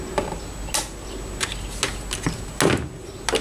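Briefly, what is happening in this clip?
Small clicks of the trimmer head and nylon line being handled.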